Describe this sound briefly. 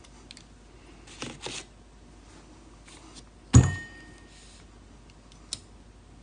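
Snap ring pliers and steel parts on a Richmond 6-speed transmission shaft: scattered metallic clicks and taps as a snap ring is worked loose.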